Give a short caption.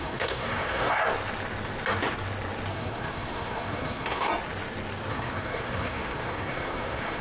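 Paneer bhurji gravy simmering and bubbling in a kadhai on a gas flame, a steady low hiss and hum.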